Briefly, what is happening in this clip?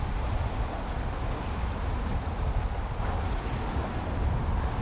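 Steady rushing noise of wind buffeting the microphone over water pouring down a concrete spillway into a canal, with a heavy low rumble and no distinct events.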